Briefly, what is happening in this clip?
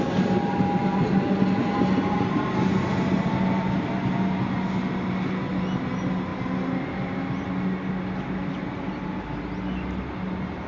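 Comeng electric multiple-unit train pulling away, a steady hum under a traction-motor whine that rises in pitch as it gathers speed, with a few sharp clicks.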